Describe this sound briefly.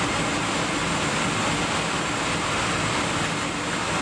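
Steady cabin noise of a Boeing 777-200ER taxiing, heard inside the cabin over the wing: its Rolls-Royce Trent 892 engines run at low thrust under a constant hum of a few low tones.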